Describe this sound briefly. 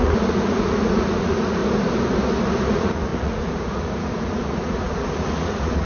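A swarm of honey bees buzzing, a steady hum of many bees around their cluster as they crawl and fly between the branch and the hive box.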